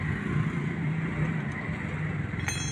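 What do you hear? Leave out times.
Steady background rumble and hiss, with a few light clicks and taps as the wires and field coils of a generator alternator's stator are worked loose by hand.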